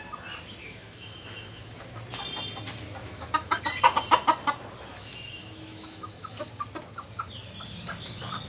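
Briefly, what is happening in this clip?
Chickens clucking and calling in short repeated notes.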